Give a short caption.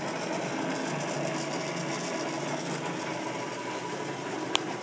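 South Bend lathe with its 575-volt motor running steadily and smoothly, the drive in neutral.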